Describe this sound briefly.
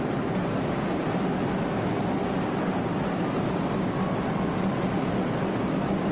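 Loud, steady din of an arena crowd, with no single sound standing out.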